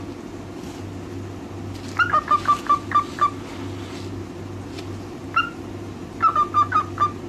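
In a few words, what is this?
cockatiel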